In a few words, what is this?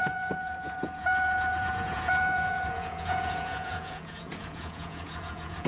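pickup truck engine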